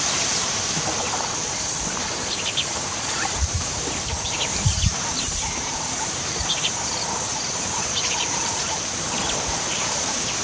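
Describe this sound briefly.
Bush ambience: a steady, high-pitched insect chorus with scattered short bird chirps.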